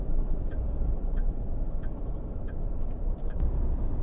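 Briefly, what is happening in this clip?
Inside a Hino truck cab at road speed: steady engine and road drone.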